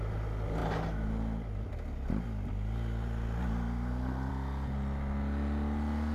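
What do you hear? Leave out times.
BMW GS adventure motorcycle's engine pulling under way, with wind rush. Its pitch climbs steadily and drops sharply at each gear change, several times.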